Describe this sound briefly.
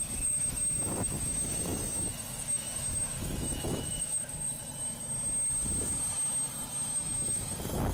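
Bell 206B JetRanger III helicopter's Allison 250 turboshaft spooling up on the ground.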